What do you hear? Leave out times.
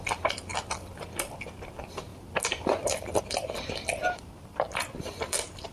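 A person chewing a bite of chicken chappathi roll, with many short wet mouth clicks and smacks.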